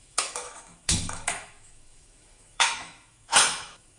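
Five sharp metal clicks and knocks from handling a pressure cooker: the lid is closed and the whistle weight is set on the steam vent.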